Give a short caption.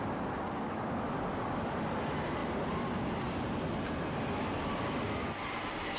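Steady rumbling noise of a moving vehicle.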